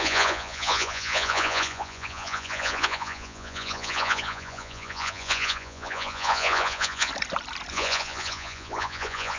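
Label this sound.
water splashing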